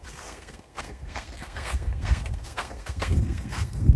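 Footsteps crunching on glacier snow, a steady walking rhythm of about three to four steps a second, over a low rumble.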